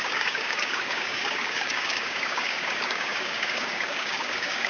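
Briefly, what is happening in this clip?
Shallow stream running over rocks, close by: a steady, even rush of water.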